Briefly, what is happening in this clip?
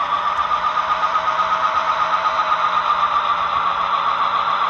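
Model railroad locomotive running on the layout.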